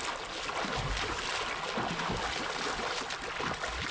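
Sea water lapping and splashing irregularly over a steady hiss of water and wind, with a few soft low thuds.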